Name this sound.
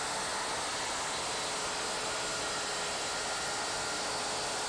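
circular saw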